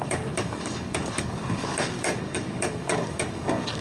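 Fingers tapping on a tabletop, a steady run of light, sharp taps at about three or four a second.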